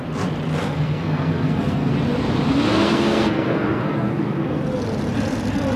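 Two 1,500-horsepower monster truck engines racing at full throttle, revving up and down as the trucks jump. One engine note rises about two and a half seconds in.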